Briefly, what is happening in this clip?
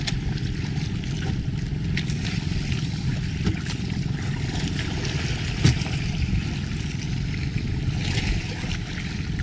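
Wind buffeting the microphone over waves slapping against the hull of a small outrigger boat on a choppy sea, a steady rushing noise with a few light knocks.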